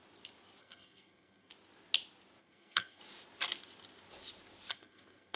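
Plastic Transformers Waspinator action figure being handled and set on a table: a handful of irregular sharp clicks and taps of plastic.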